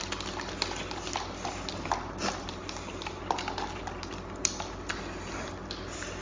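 Eating sounds from cup noodles: a small utensil tapping and scraping in a paper noodle cup, with scattered soft clicks of chewing, over a steady low hum.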